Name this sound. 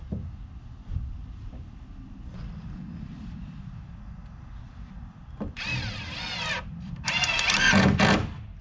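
hand tools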